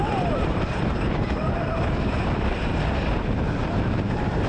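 Gravity Group Timberliner train running at speed on a wooden roller coaster track: a loud, steady rumble of wheels on wood mixed with rushing wind on the microphone. A few faint rider shouts glide over it near the start and about one and a half seconds in.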